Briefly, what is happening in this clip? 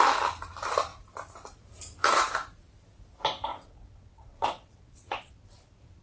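Small steel balls rattling together in a small cup.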